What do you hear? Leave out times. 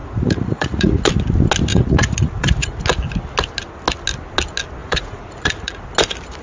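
Small hatchet chopping into a wooden block held upright on a stump, roughing out a spoon blank.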